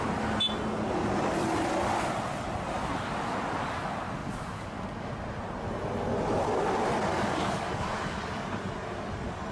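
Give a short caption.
Motorway traffic passing close by, mixed with a wheeled excavator working, in slow swells of noise.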